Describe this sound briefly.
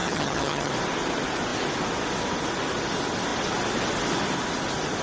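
Hurricane wind blowing as a steady, dense rush of noise.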